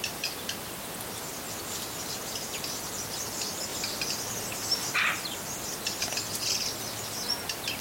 Birds in the Provence
In the countryside near Lourmarin.
Lourmarin, France, 27 September, 16:00